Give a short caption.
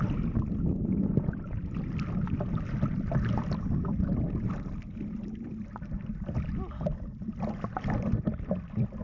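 Water splashing and sloshing around a camera held at the surface.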